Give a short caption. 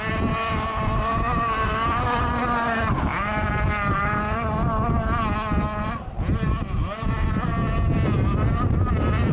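Radio-controlled gas hydroplane's two-stroke engine running at high revs as the boat speeds over the water, its pitch wavering up and down with throttle and passes.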